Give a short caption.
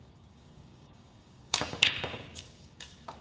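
A snooker break-off shot.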